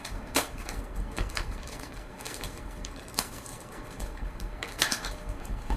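Hands opening a trading-card pack: a small cardboard pack box is pried open and the plastic wrap around the cards crinkles. The result is a faint, irregular scatter of crackles and taps.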